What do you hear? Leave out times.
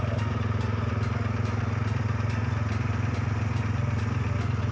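Small engine running steadily at constant speed.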